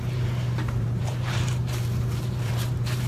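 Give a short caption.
A sponge being squeezed and kneaded by hand in a bowl of soapy water: soft, irregular squelching and crackling of suds. A steady low hum runs underneath.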